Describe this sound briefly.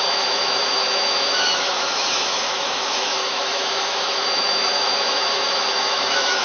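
Table saw running and cutting repeated shallow rebate passes across a bundle of hardwood Merbau decking offcuts, the whine dipping briefly with each pass as the blade takes load.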